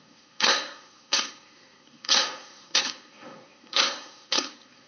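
Three sharp double knocks about a second and a half apart, each a loud hit with a short tail followed by a weaker second hit.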